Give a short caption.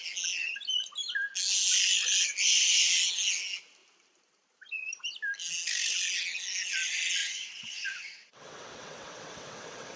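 A flock of kaka calling loudly in flight, dense overlapping screeches.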